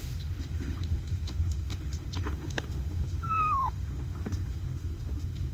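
A newborn Maine Coon kitten gives one short, thin mew that slides down in pitch, about three seconds in, over faint small clicks and rustling.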